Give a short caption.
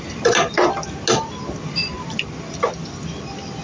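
A white plastic spoon stirring stew in a metal pot, knocking and scraping against the pot's sides: about eight irregular clicks, the last one loudest.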